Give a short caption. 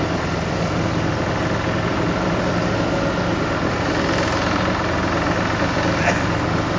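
Steady drone of an idling engine.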